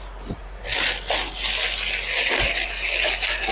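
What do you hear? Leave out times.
Crinkling and light rattling of jewellery packaging being handled.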